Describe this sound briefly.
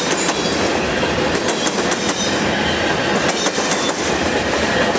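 Covered hopper cars of a freight train rolling past close by: a steady rumble of steel wheels on rail, with a rhythmic clacking as the wheel sets pass.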